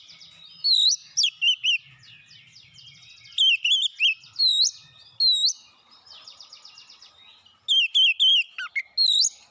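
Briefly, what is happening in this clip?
Oriental magpie-robin singing loudly.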